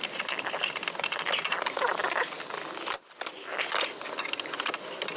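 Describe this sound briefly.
Irregular metallic clicks and clinks of hand tools and bolts as the seatbelt retractor's mounting bolts are worked loose, along with rustling of the floor carpet being handled.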